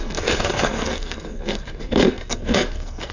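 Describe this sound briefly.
Frozen shaved ice crunching and crackling as it is scooped with a plastic spoon and bitten, an irregular run of sharp crisp crunches.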